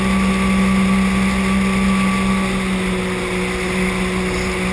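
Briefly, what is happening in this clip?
Sea-Doo personal watercraft engine running at a steady speed over the rush of water.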